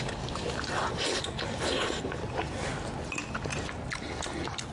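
Close-up eating sounds: biting into and chewing spiced sheep's head meat, with wet smacks and a run of sharp mouth clicks in the second half.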